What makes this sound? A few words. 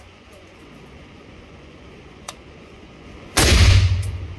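rifle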